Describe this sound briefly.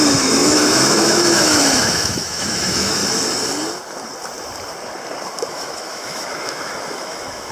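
A stuck van's engine revving up and falling back several times as it strains to climb out of a muddy bank.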